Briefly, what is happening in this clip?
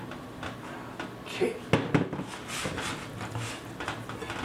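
Kitchenware clinking and knocking in a run of small irregular taps while a raw chicken is handled and seasoned.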